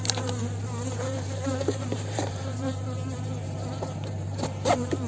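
Honeybees buzzing around an open hive, several bees flying near and away with wavering buzzes. A sharp click just before the end.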